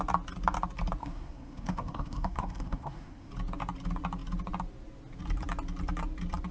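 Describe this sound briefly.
Typing on a Mysterium TKL mechanical keyboard with lubed 78g Zilent V2 silent tactile switches on an FR4 plate with IMSTO keycaps.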